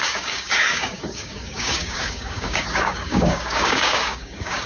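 Scuffling and rustling in straw and wood shavings as a bear cub wrestles with a toy, in irregular bursts with a few soft knocks.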